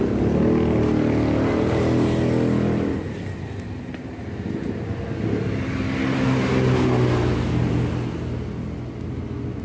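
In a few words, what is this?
motor vehicle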